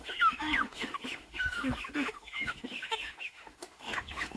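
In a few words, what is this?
chicken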